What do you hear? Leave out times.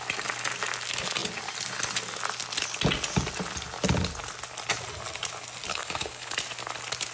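An egg frying in hot ghee in a stainless steel pan.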